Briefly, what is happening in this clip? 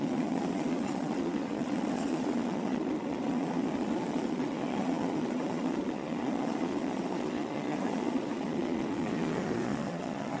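Battery-powered toy steam train running on a plastic track, with a steady rattling whir of its motor and wheels.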